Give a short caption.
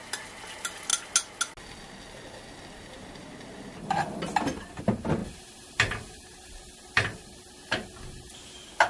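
Cooking in a small saucepan on a gas stove.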